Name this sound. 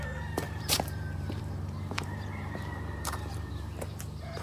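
footsteps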